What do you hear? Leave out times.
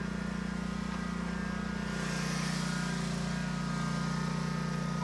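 Commercial walk-behind lawn mower engine running steadily.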